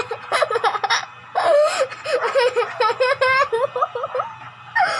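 A young girl laughing: high-pitched giggles in quick strings of short bursts.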